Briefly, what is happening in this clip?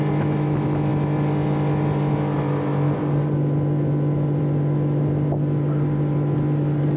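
Suzuki 300 V6 outboard opened up to full throttle.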